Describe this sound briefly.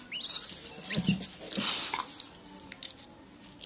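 Infant langur giving repeated high-pitched squeals and shrieks in short bouts while a Rottweiler nuzzles and mouths it.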